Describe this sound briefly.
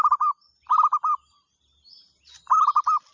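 Zebra dove (perkutut) calling.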